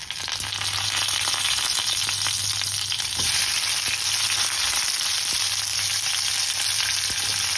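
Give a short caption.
Food hitting hot oil in a pan and frying.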